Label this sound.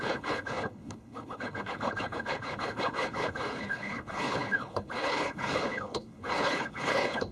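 hand tool work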